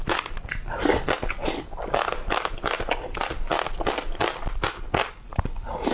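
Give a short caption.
Close-miked chewing of passionfruit seeds.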